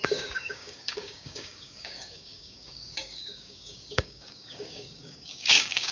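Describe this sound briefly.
Scattered soft clicks and knocks, with a faint steady high whine underneath.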